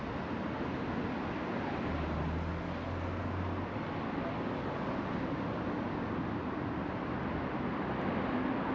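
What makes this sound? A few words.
traffic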